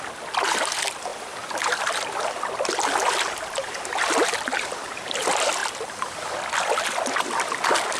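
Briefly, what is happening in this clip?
Kayak paddle strokes.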